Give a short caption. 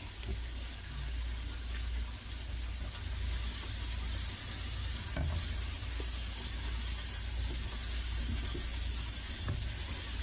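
Steady hiss in the kitchen, with a handful of short light knocks and taps.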